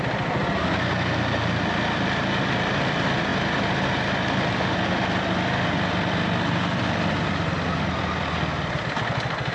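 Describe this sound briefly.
Husqvarna Svartpilen 401's single-cylinder engine running under way, over a steady rush of wind and road noise.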